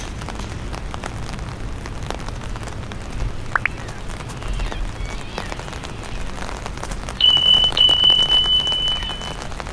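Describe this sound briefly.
Rain falling steadily.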